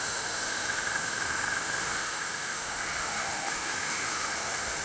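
A small 1x30 bench belt sander running steadily, its belt sanding the edges of a glued-up stack of leather.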